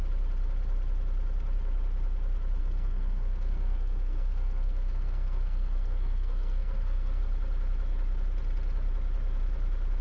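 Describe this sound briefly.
Semi truck's diesel engine idling steadily, heard from inside the cab while the truck stands still.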